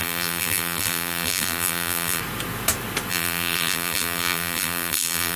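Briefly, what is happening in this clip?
Scattered light plastic clicks and taps from a Dell N5110 laptop keyboard as it is pried up and handled.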